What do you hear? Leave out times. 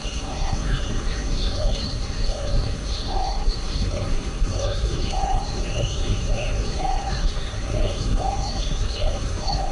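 Wild birds calling in tree canopy: scattered high chirps and twitters.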